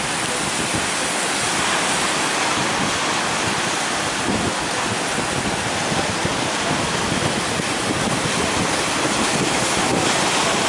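Ocean surf breaking on the shore with a steady hiss, and wind buffeting the microphone.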